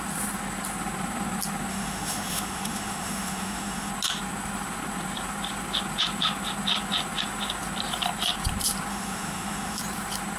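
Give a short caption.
Small handling clicks as a plastic backing pad is fitted and screwed by hand onto a threaded arbor mandrel on a small DC motor's shaft.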